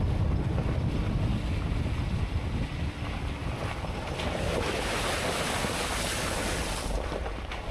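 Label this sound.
truck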